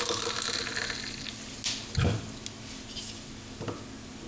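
Hot water poured into an AeroPress chamber of yerba mate, then a sharp click and a dull knock as the plunger is pushed into the top to seal it and hold the water in by vacuum, followed by a few light ticks.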